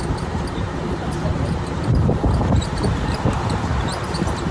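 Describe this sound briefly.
Wind buffeting a phone microphone outdoors, with irregular low rumbling gusts over background city noise. It starts abruptly after a brief dropout.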